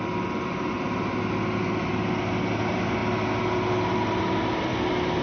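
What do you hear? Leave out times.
Diesel engine of a laden Tata SE lorry running steadily as it approaches, growing louder throughout.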